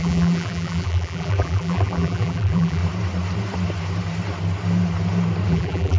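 Wind buffeting the microphone in an uneven low rumble, over the hiss of water rushing under a kiteboard planing across a lagoon, with a few faint ticks of spray.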